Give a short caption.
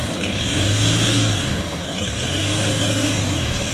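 Volkswagen Amarok pickup's engine pulling under load as the truck crawls up a steep steel ramp.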